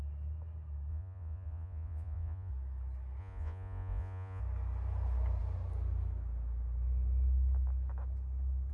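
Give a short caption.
Steady low rumble throughout.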